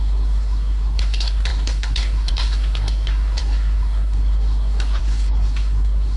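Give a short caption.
Typing on a computer keyboard.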